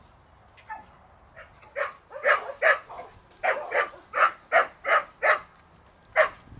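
A dog barking repeatedly, about ten sharp barks two to three a second, starting about one and a half seconds in with a short pause near the end.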